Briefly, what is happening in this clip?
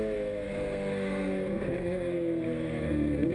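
1968 Trans-Am Camaro race car's small-block Chevrolet V8 at racing speed, heard from inside the cabin, its revs falling and climbing again several times as the car slows and accelerates around the track.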